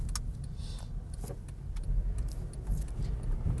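Steady low rumble with a few faint clicks and taps, one about a third of a second in and another about one and a half seconds in.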